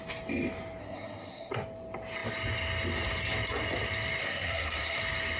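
A few light knocks, then about two and a half seconds in a steady rushing noise starts and runs on until near the end.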